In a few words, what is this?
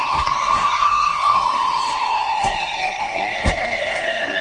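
siren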